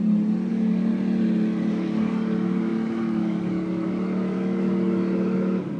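Nissan Patrol 4x4's engine held at high, steady revs under load as it climbs a steep dirt slope; the revs drop off near the end.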